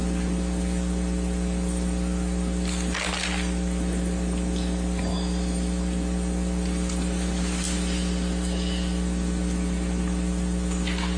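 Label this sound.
mains hum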